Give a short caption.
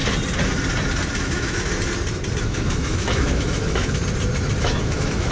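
Freight cars (boxcars and covered hoppers) rolling past on steel wheels: a steady low rumble with frequent clicks and clacks as the wheels pass over rail joints.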